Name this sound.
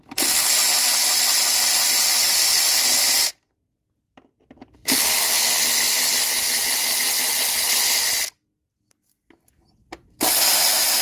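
electric ratchet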